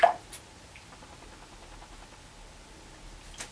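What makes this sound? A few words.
parakeet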